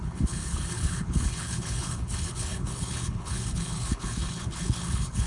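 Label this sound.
aerosol spray can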